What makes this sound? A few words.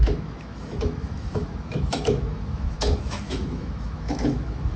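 metal vise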